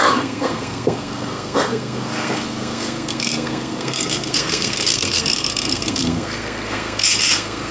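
Metal sand-mandala cone (chak-pur) rasped with a metal rod: a dry grating scrape in short spells, with a quicker run of strokes in the middle and a louder one near the end. The rasping vibrates coloured sand out of the cone's tip in a fine, controlled trickle. A faint low hum runs underneath.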